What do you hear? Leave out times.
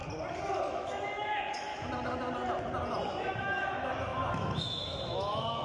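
Basketball game play: a ball bouncing on a hardwood gym floor, with players' voices calling out, echoing in a large hall.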